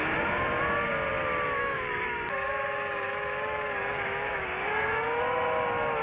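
DJI FPV quadcopter's motors and Master Airscrew propellers whining, the pitch rising and falling with the throttle as the drone manoeuvres.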